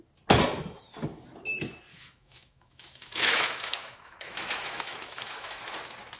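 A clamshell heat press with a slide-out drawer being opened: a sharp clunk about half a second in, then a ringing metal clink about a second later as the drawer comes out. Paper rustles through the rest as the protective sheet over the pressed napkin is handled.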